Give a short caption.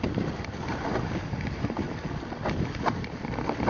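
Mountain bike rolling down a rough grassy trail: wind rushing over the microphone, with tyre noise and frequent knocks and rattles from the bike over bumps.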